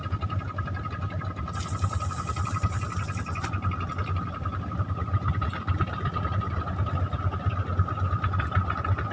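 Spinning reel being cranked steadily to retrieve line: a continuous mechanical whir with a high gear whine, with a brief hiss about one and a half seconds in.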